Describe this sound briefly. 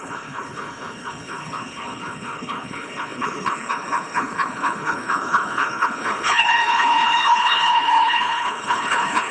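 Bachmann 9F model locomotive's Zimo sound decoder playing steam locomotive sound through an Ice Cube speaker.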